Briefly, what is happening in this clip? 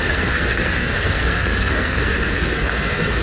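Steady outdoor background noise: an even rushing hiss with a low rumble underneath, unchanging throughout.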